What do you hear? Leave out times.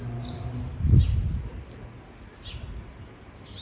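Sparrows chirping.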